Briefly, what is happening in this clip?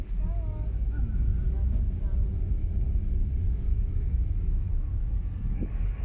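Steady low rumble of a car's engine and tyres heard from inside the cabin while it drives slowly.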